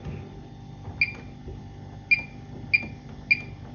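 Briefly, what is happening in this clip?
Bosch WAQ28470GB washing machine control panel.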